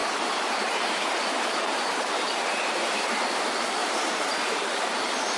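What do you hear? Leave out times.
Steady rush of river water and waterfalls.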